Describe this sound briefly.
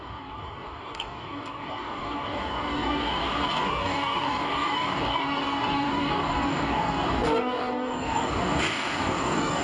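Norfolk Southern diesel freight locomotives approaching and passing close by.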